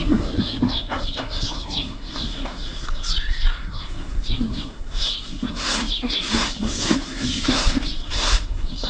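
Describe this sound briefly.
Birds chirping again and again, with a few louder farm-animal calls mixed in.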